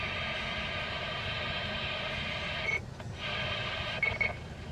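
CB radio speaker giving a steady static hiss from an open channel. About three seconds in and again near the end, a short high beep is heard, each followed by the hiss dropping away as the transmitting station unkeys.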